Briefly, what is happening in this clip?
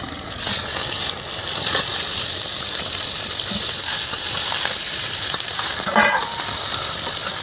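Sliced onions sizzling in hot oil in an aluminium wok while stirred with a metal spoon, the spoon clicking and scraping on the pan.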